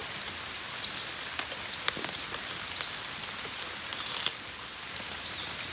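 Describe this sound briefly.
Wood fire crackling in a Soomloom mini wood stove, with scattered sharp pops.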